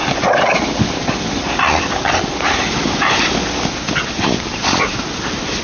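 Dogs playing in snow, making several brief, quiet dog noises, the loudest about half a second in.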